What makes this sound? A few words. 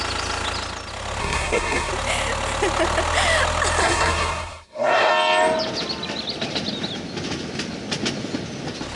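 train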